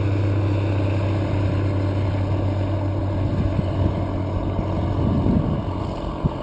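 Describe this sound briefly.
Diesel engines of a Kirovets K-701 and a Rába 300 tractor running under load as the pair pull a disc harrow across the field.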